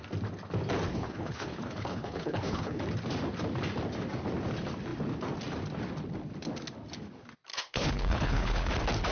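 Heavy gunfire from several guns, shots packed close together and overlapping. It cuts out for a moment near the end, then resumes louder.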